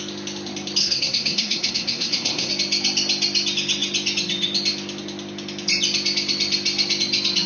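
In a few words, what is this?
lovebird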